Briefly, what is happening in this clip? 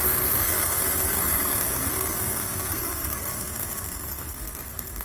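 Desktop 16-cylinder swashplate Stirling engine model running steadily, a continuous mechanical running sound from its pistons and swashplate.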